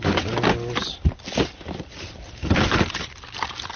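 Hands rummaging through a box of packaged goods: plastic bag wrap crinkling and cardboard packaging rubbing and knocking, in several separate rustles, the loudest about three seconds in.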